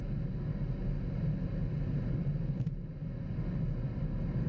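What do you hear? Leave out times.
Car engine heard from inside the cabin.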